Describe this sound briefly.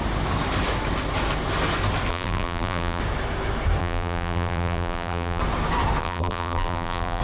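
Tka7 rail truck's diesel engine running steadily as it creeps up to the passenger car.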